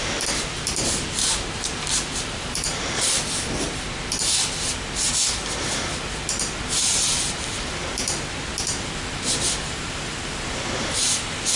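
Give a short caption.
Irregular sharp clicks of a computer mouse working a drawing program, some coming in quick pairs and clusters.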